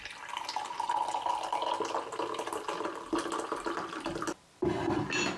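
Liquid poured in a steady stream from a floral porcelain teapot into a ceramic mug, splashing for about four and a half seconds. After a short break there is a brief louder sound near the end.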